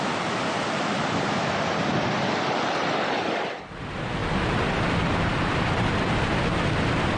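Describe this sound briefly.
Steady rushing roar of a large waterfall, water pouring over tiers of rock.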